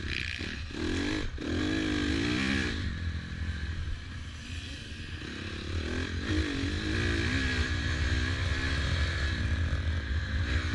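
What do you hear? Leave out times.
Dirt bike engine heard from a mic mounted on the bike, revving up and down as it is ridden hard over a rough dirt track, with clatter over a steady low rumble.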